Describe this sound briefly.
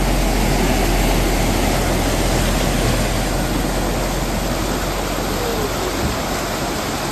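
Fast-flowing floodwater rushing across a ford, a steady wash of noise, as a van drives slowly through with its engine running and its wheels churning the water.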